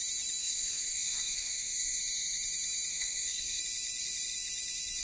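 Steady high-pitched electrical hiss with faint whining tones from a running spark-gap high-voltage coil circuit; the hiss changes abruptly about three and a half seconds in.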